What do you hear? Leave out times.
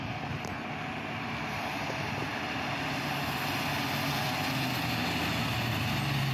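Fire engine approaching at low speed, its diesel engine running steadily and growing louder as it nears.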